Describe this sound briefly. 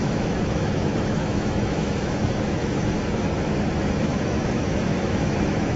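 Steady airport apron noise beside a parked jet airliner.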